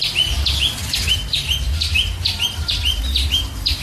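A bird calling over and over, about twice a second, each call a short high note falling into a lower held note. A low rumble runs underneath.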